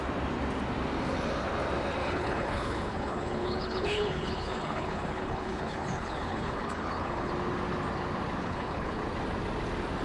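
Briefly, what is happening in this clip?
Steady outdoor town ambience: a continuous rush of traffic-like noise along a harbour-side road.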